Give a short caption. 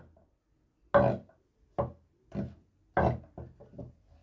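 Kitchen knife slicing cabbage on a wooden cutting board.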